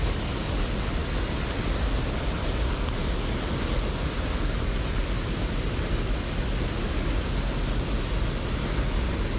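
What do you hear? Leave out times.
Steady rushing of stream water pouring over a small weir into the pool below.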